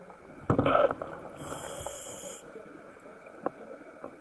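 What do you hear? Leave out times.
Scuba diver's breathing heard underwater.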